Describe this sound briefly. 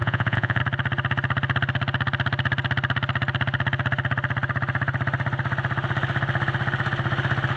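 Air-cooled diesel engine of a diesel-swapped Ford garden tractor running steadily.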